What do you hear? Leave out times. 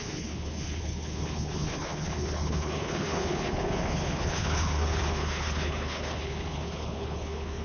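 Outdoor ambience.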